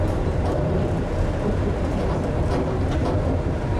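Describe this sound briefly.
Tatra T6A5 tram heard from inside while running between stops: a steady rumble of wheels on rails, with an electric motor whine that slowly rises and falls as the tram speeds up and slows.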